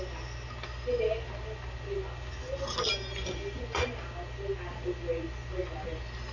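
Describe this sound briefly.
Pizza cutter rolling through pasta dough on a stone countertop.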